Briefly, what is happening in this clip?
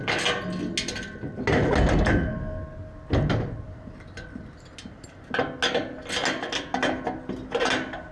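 Irregular knocks, clanks and rattles of metal gear being handled, some with short ringing clinks, in clusters with brief pauses between them.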